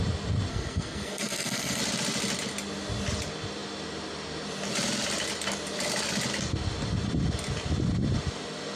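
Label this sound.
sewing machine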